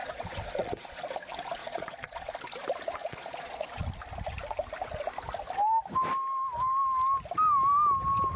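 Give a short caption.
Shallow stream water trickling among stones, with knocks and scrapes as rocks are lifted and moved by hand.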